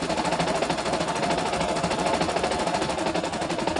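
CNY E960 computerized embroidery machine stitching, its needle mechanism clattering in a rapid, even rhythm.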